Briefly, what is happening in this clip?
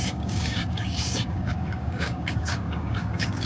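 A person biting and chewing crispy battered fried chicken: many small, irregular crunches and wet mouth clicks over a steady low hum.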